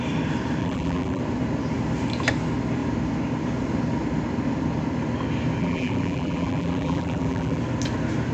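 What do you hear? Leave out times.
A steady low hum with a rushing noise, like a fan or other running machine, with a few faint clicks.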